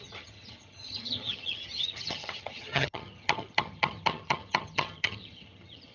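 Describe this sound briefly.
Sharp taps and clicks of eggs being cracked against a bowl.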